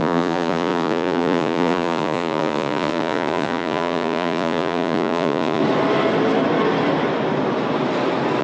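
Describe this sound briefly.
NASCAR Cup Series stock cars' V8 engines running at racing speed on track: a steady, dense engine drone with the pitch gliding up and down.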